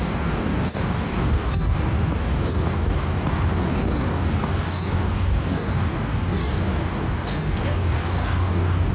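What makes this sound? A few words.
bird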